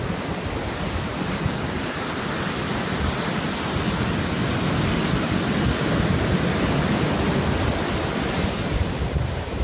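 Ocean surf breaking and washing up a sandy beach in a steady rush, with wind gusting on the microphone.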